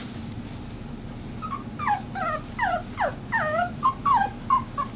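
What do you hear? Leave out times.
Puppies whimpering and yelping in play.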